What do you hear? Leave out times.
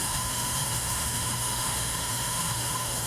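Red metal electric fan running steadily: an even rush of air over a motor hum, with a constant high tone.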